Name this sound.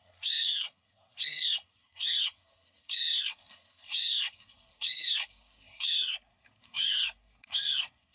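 kitten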